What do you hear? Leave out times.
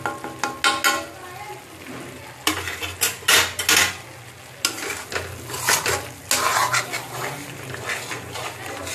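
Spoon stirring and scraping thick masala gravy in a metal pan, with irregular scrapes and knocks against the pan.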